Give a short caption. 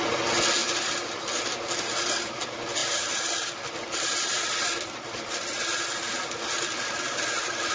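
Vertical band saw cutting out a sheet-metal blank, the blade rasping steadily through the metal.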